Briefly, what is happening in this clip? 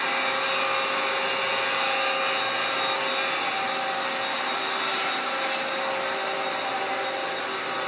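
Steady mechanical running noise of a powered-up Doosan Puma V550 CNC vertical turning center: an even hum and hiss with several steady whining tones.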